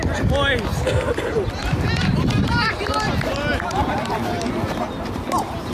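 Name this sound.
shouting voices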